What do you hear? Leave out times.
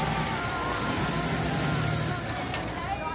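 Busy city street ambience: motor traffic running.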